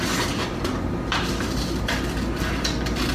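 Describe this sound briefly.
Scissors cutting paper: irregular runs of blade snips and clicks with paper rustling, separated by short pauses.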